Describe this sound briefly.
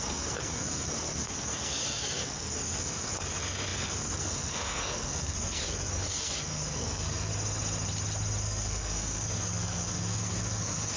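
Insects trilling steadily in a high, even buzz, with noodles being slurped and chewed now and then.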